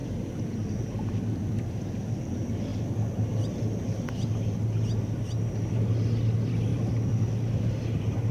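Open-air rural ambience: a steady low rumble that grows a little louder towards the end, under a thin steady high tone, with a few short high chirps in the middle.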